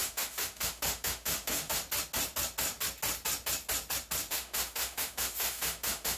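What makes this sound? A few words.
pounding bag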